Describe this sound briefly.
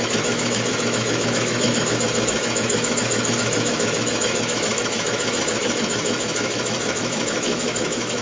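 Hand-cranked Standard Manufacturing Company sewing machine, a Singer 15K clone, stitching through denim.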